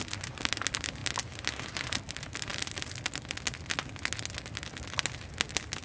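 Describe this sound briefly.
Small open wood campfire crackling, with many sharp pops close together.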